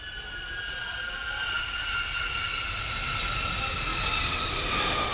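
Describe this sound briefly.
Boeing B-52H Stratofortress's eight turbofan engines whining and rumbling as the bomber lands and rolls past.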